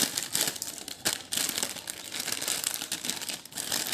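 Foil-lined plastic snack packet crinkling as hands tear a strip off its top and pull it open, an irregular crackle throughout.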